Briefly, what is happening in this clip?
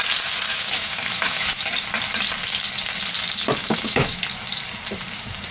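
Chopped garlic sizzling in hot cooking oil in a wok as it is sautéed.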